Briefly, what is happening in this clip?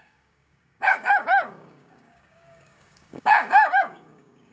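A white puppy barking in short, high-pitched yaps: a single bark.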